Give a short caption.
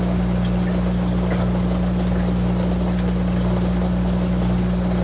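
Aquarium filter running: a faint, steady low hum with a light trickle of water.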